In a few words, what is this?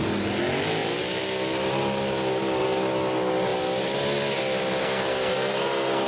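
tractor engine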